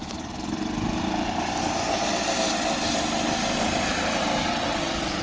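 Gas golf cart's small engine rising in speed as the cart pulls out of a muddy rut, then running steadily as it drives off across the grass.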